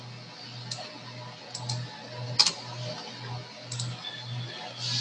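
A few faint, sharp computer mouse clicks, some in quick pairs, over a low hum that pulses about three times a second.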